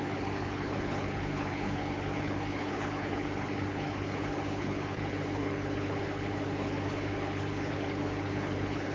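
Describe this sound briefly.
John Deere X758 garden tractor's three-cylinder diesel engine running steadily at a constant speed, with a few faint clicks over it.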